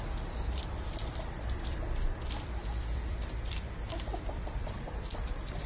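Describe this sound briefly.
Flock of chickens feeding on kale, with soft clucking and irregular sharp clicks of beaks pecking at the leaves, over a low rumble.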